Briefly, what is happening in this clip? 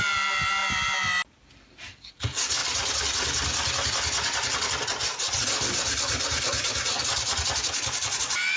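A small hand-held rotary tool whines with a wavering pitch as it works the steel of an old pair of scissors.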